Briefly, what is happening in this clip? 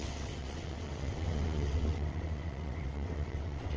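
Seibu 2000 series electric train running, its wheels rumbling steadily on the rails.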